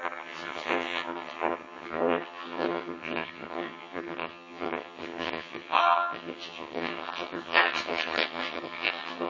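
Footsteps of a group of men walking on a stone floor: many irregular, overlapping steps, with a brief voice about six seconds in.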